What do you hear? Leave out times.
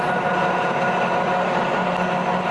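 Metal lathe running with a steady gear hum made of several constant tones, while a radius-profile turning tool takes a cut on a spinning hex-bar fitting blank.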